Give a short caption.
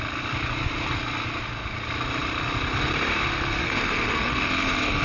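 Single-cylinder four-stroke dirt bike engine running under throttle along a trail.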